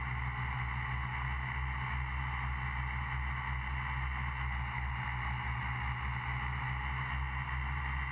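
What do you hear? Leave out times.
MikroKopter Quad XL quadcopter's electric motors and propellers running steadily in a hover, heard from the camera on the airframe as a loud, constant buzz with a high whine.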